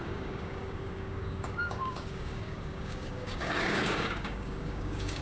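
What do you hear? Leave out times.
Steady workshop machine hum.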